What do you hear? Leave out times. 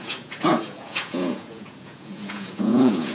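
Small dog 'talking': a string of drawn-out, pitched vocalizations.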